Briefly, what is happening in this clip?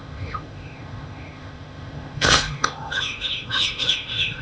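A slingshot fired.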